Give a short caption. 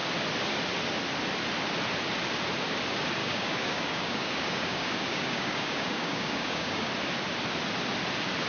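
Rapids of the Niagara River: fast whitewater rushing in a steady, unbroken wash of noise.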